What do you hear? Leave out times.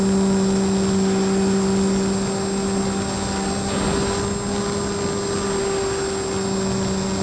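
Small RC biplane's motor and propeller running in flight, heard from a camera mounted on the plane: a steady hum with a thin high whine above it, swelling a little in loudness a few times as the throttle changes.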